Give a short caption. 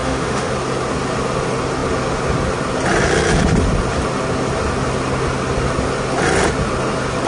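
Industrial sewing machine running with a steady motor hum.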